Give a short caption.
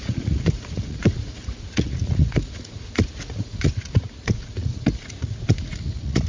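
Irregular knocks and dull thuds of hand work with a tool.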